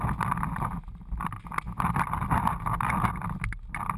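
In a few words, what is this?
paintball gun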